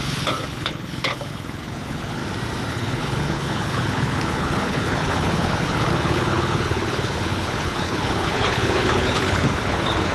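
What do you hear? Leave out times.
Busy street noise: steady road traffic with people talking and a few sharp clanks.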